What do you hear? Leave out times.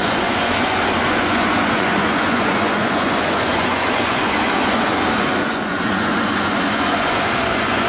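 Berlin S-Bahn electric train passing on the tracks: a dense rail rumble and hiss that swells and fades.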